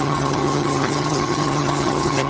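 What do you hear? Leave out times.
Steady mechanical hum of a running kitchen appliance's motor with a faint high whine.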